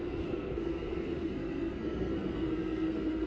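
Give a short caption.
NYC Subway 7 train (R188 car) running through the tunnel, heard from inside the car.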